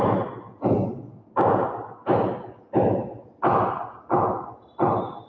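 Steady rhythmic thudding, about three strikes every two seconds, each one ringing out briefly in the room before the next. Faint thin squeaks near the end, while a marker writes on the whiteboard.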